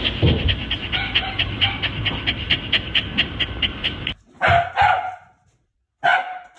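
Shiba Inu panting fast and evenly, about six breaths a second, stopping about three and a half seconds in; two short louder sounds follow near the end.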